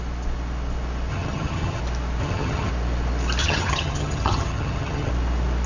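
Water dripping and splashing into a metal bowl as a wet cloth is wrung out and dipped over it, with a few short splashes, over a steady low hum.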